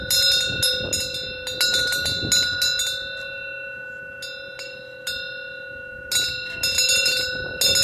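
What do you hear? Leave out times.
Metal temple wind bell (pungyeong) with a fish-shaped wind vane, its clapper striking again and again as the wind swings it, the bell ringing on without a break.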